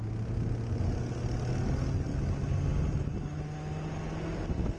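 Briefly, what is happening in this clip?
IAME Cadet kart's 60cc two-stroke engine at racing speed, heard close up from onboard. Its note climbs slowly along the straights and drops sharply under braking for the corners, several times over.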